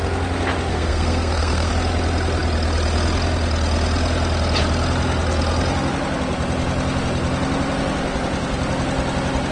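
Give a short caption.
An engine idling steadily with a fine regular low pulse.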